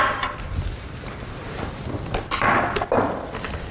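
Serving utensils knocking and clinking against a platter and dishware as noodles are served out. There is one knock at the start and a cluster of several about two and a half to three seconds in.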